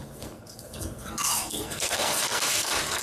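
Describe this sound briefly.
A plastic Doritos chip bag crinkling as a hand rummages in it for chips.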